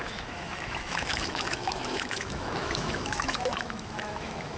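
Faba beans soaking in water in a metal pot, stirred by hand: light clicking and sloshing.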